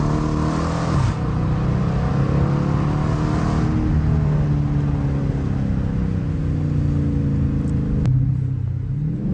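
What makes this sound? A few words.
car engine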